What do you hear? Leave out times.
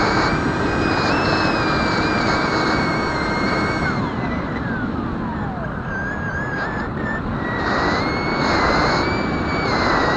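Brushless electric motor and pusher propeller of a Bixler RC foam plane running in flight, a whine whose pitch wanders up and down with the throttle, over a steady rush of air noise.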